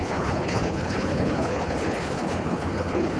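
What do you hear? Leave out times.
Freight cars of a slow-moving train, covered hoppers and boxcars, rolling past. Their steel wheels make a steady rumble on the rails, with occasional clicks.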